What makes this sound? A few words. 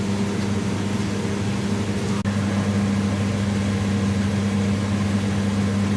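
machine hum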